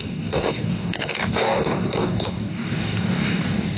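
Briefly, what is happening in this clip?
Metal clicks and clatter as the folding legs and pot supports of a remote-canister gas stove are opened out and handled on an aluminium camp table.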